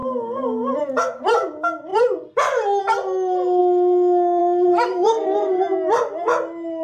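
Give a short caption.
Dogs howling along with a tornado siren.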